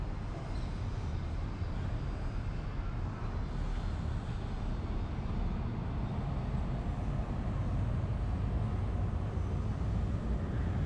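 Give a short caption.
Traffic passing on a busy multi-lane city road, a steady rumble.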